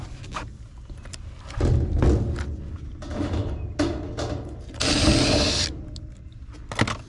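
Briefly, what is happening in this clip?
Hands and tools working at the sheet-metal cabinet of an outdoor heat-pump unit: knocks and clicks over a rumbling handling noise.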